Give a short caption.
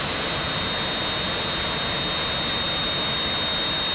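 Jet car's turbine engine running at the starting line: loud.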